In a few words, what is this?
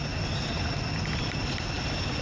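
road traffic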